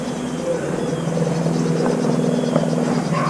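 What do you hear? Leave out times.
A low, steady droning hum, with a few faint high chirps over it.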